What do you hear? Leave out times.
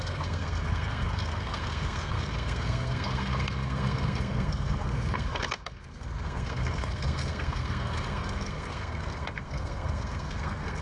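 Water trickling and splashing steadily into a garden pond.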